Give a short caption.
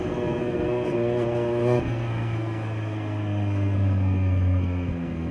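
Kawasaki Z900's inline-four through a LeoVince LV10 Carbon slip-on exhaust.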